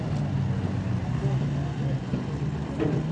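Modified stock car engines running steadily on a dirt oval track, a low even drone with faint voices mixed in.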